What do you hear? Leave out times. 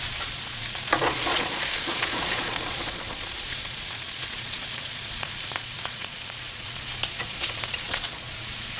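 Food sizzling in oil in a frying pan, with a steady hiss and frequent short clicks of a utensil stirring in the pan.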